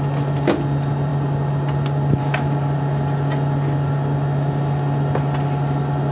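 Steady hum of the International Space Station's cabin ventilation fans and equipment, with a couple of faint clicks.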